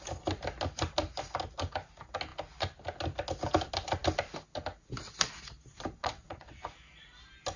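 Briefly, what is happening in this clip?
Typing on a computer keyboard.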